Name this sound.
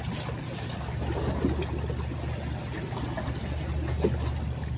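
waves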